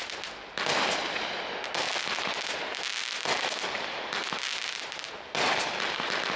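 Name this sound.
fireworks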